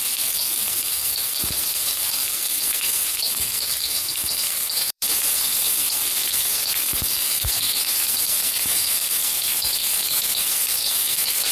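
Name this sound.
frying onion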